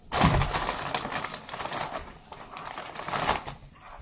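A thump, then a few seconds of crinkling and rustling from a plastic pita chip bag being moved, fading out near the end.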